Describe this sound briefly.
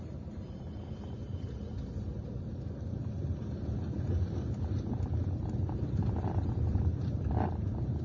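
A car driving along a road: a low, steady rumble of engine and road noise that grows gradually louder.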